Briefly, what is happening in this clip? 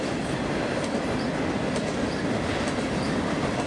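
Double-stack container freight train rolling past: a loud, steady rumble of steel wheels on rail, with repeated clicks of the wheels over the rail joints.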